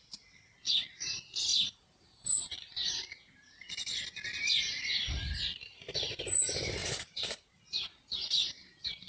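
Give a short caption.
Small birds chirping faintly in the background, a steady run of short separate chirps with a few higher, sharper notes.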